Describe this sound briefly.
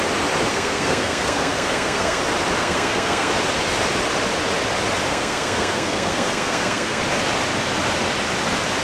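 Pistyll Rhaeadr waterfall and the river cascades below it.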